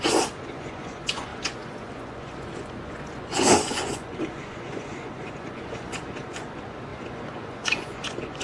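Bites into a fried chicken burger (Mom's Touch Masala Burger, whole chicken-thigh patty with lettuce, onion and tomato): crisp crunches and close-up chewing in short bursts, the loudest bite about three and a half seconds in and several more near the end.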